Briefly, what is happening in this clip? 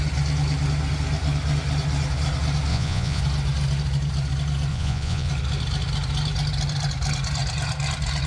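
1978 Pontiac Trans Am's V8 engine idling steadily.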